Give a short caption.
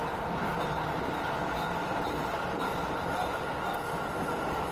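Tokyo Metro 16000 series electric train running on the rails, heard from the cab.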